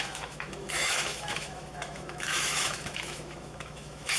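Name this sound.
knife cutting paper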